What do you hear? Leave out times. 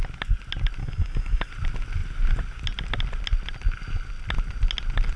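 Scott Gambler downhill mountain bike ridden fast down a rough dirt trail: a steady low rumble of wind and tyres on the camera microphone, with frequent sharp clacks and rattles from the bike as it hits bumps.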